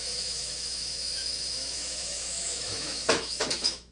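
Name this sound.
quadcopter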